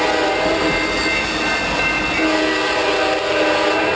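Passenger train horn held in a steady chord as the train runs past, over the low rumble of the train.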